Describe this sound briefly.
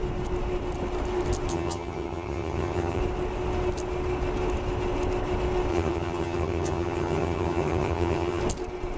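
Electric go-kart's big DC motor whining under a steady rumble as the kart drives.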